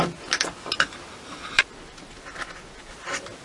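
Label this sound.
metal parts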